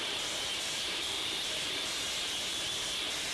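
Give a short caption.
Milwaukee sliding compound miter saw cutting pallet wood.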